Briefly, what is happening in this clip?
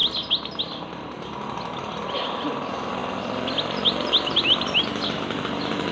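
Small caged songbird singing in repeated short runs of quick, high chirps, with two denser buzzy phrases.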